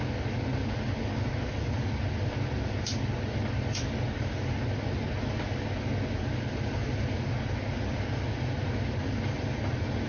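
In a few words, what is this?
ink bottle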